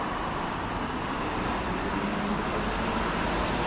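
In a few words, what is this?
siren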